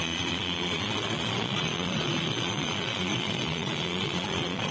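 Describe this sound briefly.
Rescue helicopter running on the ground with its rotor turning: a steady, loud engine and rotor noise that holds unchanged throughout.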